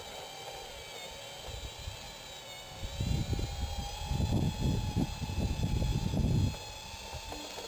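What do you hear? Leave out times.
Radio-controlled scale bulldozer's motors and gears whining steadily as it drives and pushes dirt.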